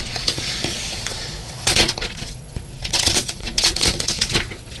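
Thin clear plastic protective film being peeled off the back of an iPad: faint crinkling with scattered sharp crackles, the loudest about two seconds in and again about three and a half seconds in.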